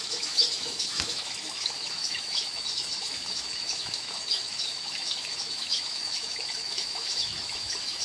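Water trickling steadily from a pipe into a fish pond, under a steady high-pitched tone that pulses about every two-thirds of a second.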